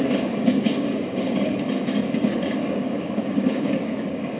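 Train running on elevated tracks: a steady rumble with a quick, uneven clatter of wheels over rail joints, easing slightly near the end as it passes.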